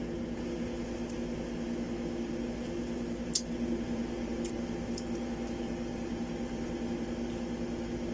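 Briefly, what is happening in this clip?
A steady low hum with a few held tones, over which come a handful of faint sharp clicks and small squishy eating noises as mango is picked at and bitten by hand.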